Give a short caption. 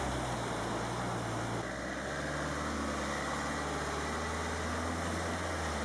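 Land Rover off-roaders' engines running steadily under load through deep mud.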